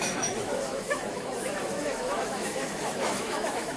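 Audience chatter: many people talking at once in small groups, their overlapping conversations blending into a steady babble in a large room.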